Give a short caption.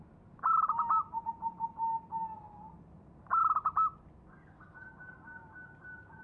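Zebra dove (perkutut) giving its lure call over and over: phrases of quick, rattling coo notes that switch between a higher and a lower pitch, broken by short, louder single coos and brief pauses.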